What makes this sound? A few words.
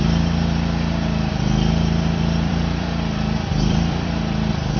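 mower engine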